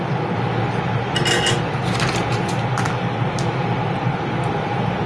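A scattering of small, sharp clicks and taps from hand tools working on a circuit board, including flush side cutters snipping a component lead, over a steady low background hum.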